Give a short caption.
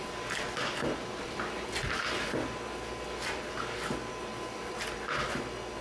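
Hands kneading pizza dough in a bowl.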